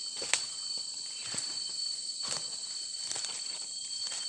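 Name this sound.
footsteps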